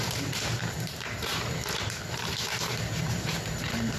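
Plastic mochi bag crinkling and crackling as it is handled and opened by hand, a quick run of sharp rustles and clicks.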